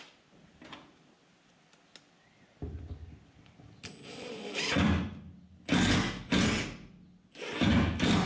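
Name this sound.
cordless drill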